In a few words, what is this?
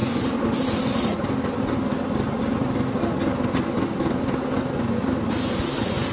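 hiss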